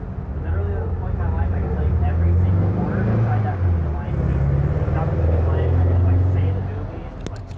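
Indistinct talking of people on a street, over a steady low rumble. A few sharp clicks come near the end.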